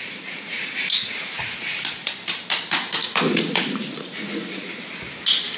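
A series of short, sharp clicks coming in quick irregular runs, thickest from about a second in and again near the end, with a brief low rustle about three and a half seconds in.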